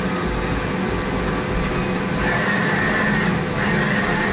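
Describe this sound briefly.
Direct-to-garment printer printing onto a T-shirt.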